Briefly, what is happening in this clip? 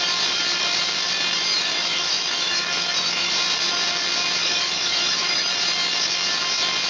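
Tesla coil discharging into the air.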